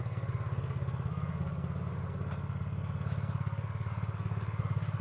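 Yamaha Mio GT scooter's single-cylinder engine idling steadily through a gutted muffler, giving a noisy exhaust note. The idle is stable and low, not high enough to turn the rear wheel: the high idle has been cured.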